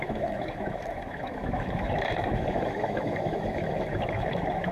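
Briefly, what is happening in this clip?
Scuba diver breathing through a regulator underwater.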